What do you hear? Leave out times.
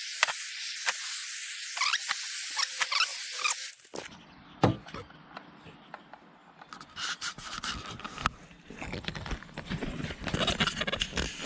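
Proxxon electric chisel, a small reciprocating power carver, running as it cuts detail into a wooden owl: a steady motor whine over a hiss, with rapid ticking of the blade against the wood.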